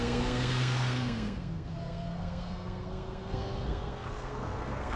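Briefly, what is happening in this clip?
Ducati Streetfighter V4's V4 engine accelerating hard, with wind rush on the microphone.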